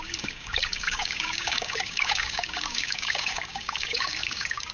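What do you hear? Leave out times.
Steady splashing of water pouring from a split-bamboo spout onto stones and over hands rinsing meat in the stream.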